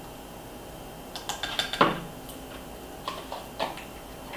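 Light, scattered clicks and taps of a measuring spoon and a baking-powder can against a ceramic mug and tabletop, with one sharper tap about one and a half seconds in.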